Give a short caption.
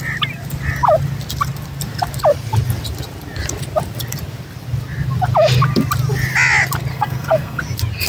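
Grey francolin giving soft, brief calls a few times, with faint scattered ticks and a low steady hum beneath.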